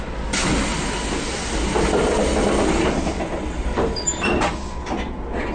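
JR Kyushu 811 series electric train at the start of its run: a loud hiss lasting about two and a half seconds, then a few sharp knocks and a thump.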